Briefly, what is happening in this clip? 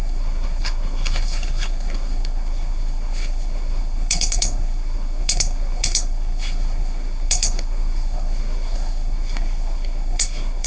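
Scattered clicks of a computer keyboard and mouse, often in quick pairs, over a steady low electrical hum.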